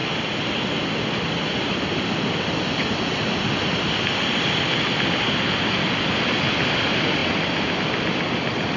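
Steady rush of big surf breaking on the beach, growing a little louder about halfway through.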